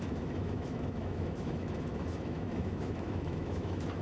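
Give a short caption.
Locomotive cab during a run along the track: a steady rumble of the moving engine and wheels on the rails.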